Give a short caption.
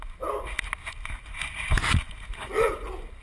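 Knocks, clicks and low rumbling handling noise from a GoPro camera strapped to a dog as it moves.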